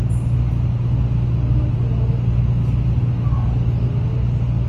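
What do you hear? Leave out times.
Steady low mechanical hum, even and unbroken, with faint gliding pitched sounds above it.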